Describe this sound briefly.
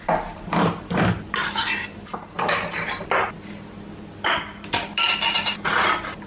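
Kitchen counter clatter while a sandwich is assembled: irregular clinks and knocks of a plate, bread being set down and a plastic bag handled.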